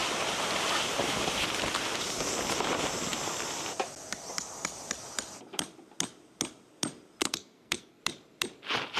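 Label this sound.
hammer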